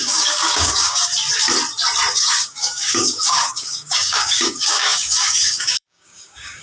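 Thin kadhi, a yogurt and gram-flour mixture, is scooped up with a metal ladle and poured back into a metal pot from a height, splashing and gurgling in repeated pours. It cuts off abruptly about six seconds in.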